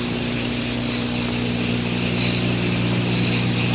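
Steady hiss with a low, even hum beneath it: the background noise of an old off-air recording of a TV broadcast, with no voice or effect sounding.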